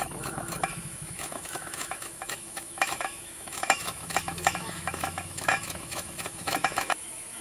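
Gondhoraj lemon (kaffir lime) rind being rubbed back and forth on a hand grater: a quick, irregular run of rasping scrapes that stops about seven seconds in.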